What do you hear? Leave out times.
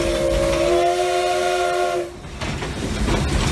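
Steam locomotive whistle blown from the cab by its pull cord, sounding a chord of several notes.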